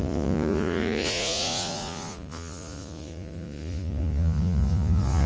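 Chevrolet Camaro accelerating hard away, engine revs climbing, dropping sharply at a gear change about two seconds in, then climbing again and fading. In the last second or so a lower, steady engine rumble builds as a third-generation Camaro IROC-Z V8 pulls up close.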